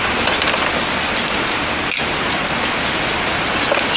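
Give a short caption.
Light clicks and knocks of tools and parts being handled in a car's engine bay. A few sharp clicks come first.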